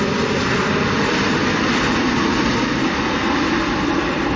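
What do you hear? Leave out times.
Boeing 737 MAX 8's CFM LEAP-1B jet engines roaring through touchdown and rollout on a wet runway.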